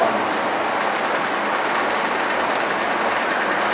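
A steady, even rushing hiss of background noise with a few faint ticks.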